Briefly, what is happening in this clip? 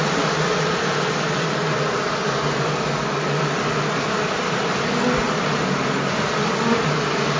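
A colony of Asian honeybees (Apis cerana) buzzing at their exposed comb: a steady, continuous drone.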